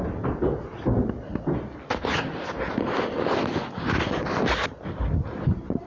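Footsteps with scattered knocks and rustles, coming at uneven intervals.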